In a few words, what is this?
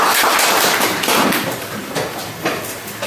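applause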